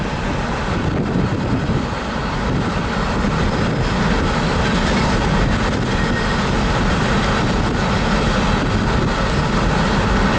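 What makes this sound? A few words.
train horn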